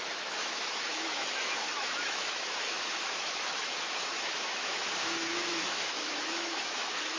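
Steady hiss of light rain falling, with faint talk in the second half.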